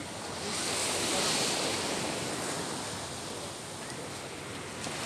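Ocean surf washing onto a sand beach: a steady rush of breaking waves that swells about a second in and again near the end.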